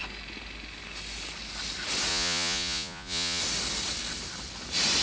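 Steam locomotive venting steam: a loud hiss that builds and comes in surges, strongest about two seconds in and again near the end, with a short break in between.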